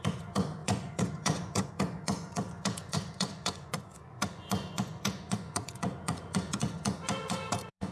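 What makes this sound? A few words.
spoon scraping ice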